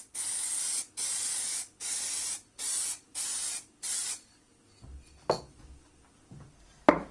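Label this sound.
spray can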